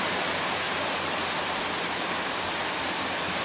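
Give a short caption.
Strong wind noise: a steady hiss of wind through the trees.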